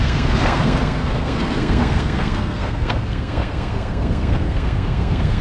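Wind buffeting the microphone on a sailboat under sail: a steady low rumble with the hiss of water moving past the hull.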